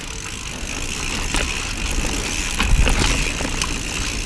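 Mountain bike riding down a dirt trail: a steady low rumble of tyres and wind on the microphone, with a few sharp knocks and rattles from the bike over bumps.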